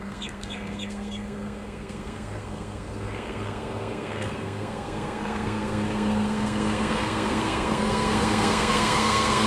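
Diesel-electric locomotives of an Aurizon coal train approaching and passing beneath, their engines' steady drone growing louder throughout, with a whine coming up near the end. About half a second in, a bird gives four short falling whistles.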